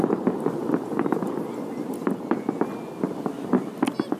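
Fireworks going off: a dense run of bangs and crackling pops that thins out and grows quieter over a few seconds.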